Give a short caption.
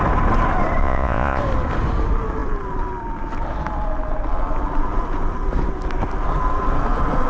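Sur-Ron Light Bee X electric dirt bike riding a rough dirt track: the electric motor's whine rises and falls in pitch with the throttle, over the rumble of wind and tyres.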